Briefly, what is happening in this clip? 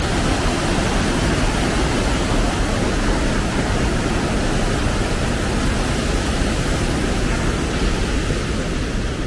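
Steady rush of falling water from Ryuzu Waterfall, a cascade on the Yukawa River.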